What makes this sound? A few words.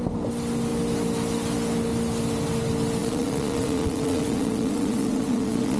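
motorboat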